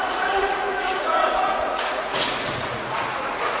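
Ice hockey play in a rink: skates on the ice and sticks and puck knocking now and then, with faint voices of players and spectators.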